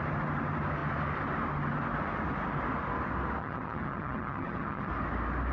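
Steady city street ambience: a low hum of traffic under an even hiss.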